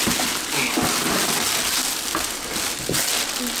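Clear plastic bag crinkling as it is pulled off a small aquarium tank, with a few light knocks of the tank in between.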